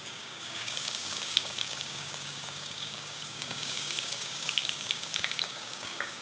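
Breadcrumb-coated bread rounds frying in hot oil in a wok: a steady sizzle that gets louder about half a second in as more pieces go into the oil, with spitting crackles around four to five seconds in.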